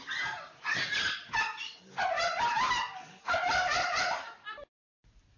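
Dog yipping and whining, a string of loud cries that breaks off about four and a half seconds in.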